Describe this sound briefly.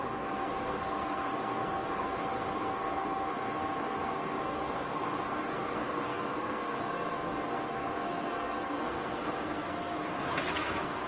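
A 1970 Webster & Bennett 48-inch vertical turret lathe running under power, giving a steady mechanical hum with a constant whine from its drive.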